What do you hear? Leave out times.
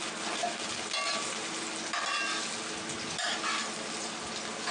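Sliced onions sizzling steadily in a frying pan while a utensil stirs them, scraping across the pan several times.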